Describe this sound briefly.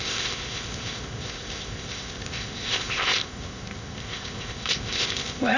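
Plastic bags and packaging rustling and crinkling, with small hard items clattering, in irregular short bursts as things are picked up and set down in a pile of finds.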